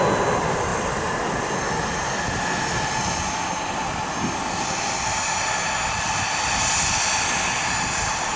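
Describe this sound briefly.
Gulfstream G200 business jet's twin turbofans in reverse thrust on the landing rollout, a loud steady rush.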